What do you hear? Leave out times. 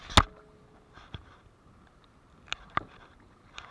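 Kayak paddle strokes: the blade dipping and splashing in the water, with several sharp knocks from the paddle.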